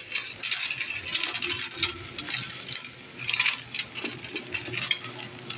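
Handheld plastic shopping basket and its contents jostling with each step: irregular light clinks and rattles over a low steady hum.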